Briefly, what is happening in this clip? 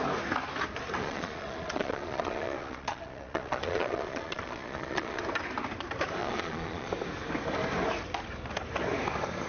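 Skateboard wheels rolling over a concrete skatepark bowl, a continuous rolling noise that rises and falls as the board carves the transitions, with several sharp clacks of the board along the way.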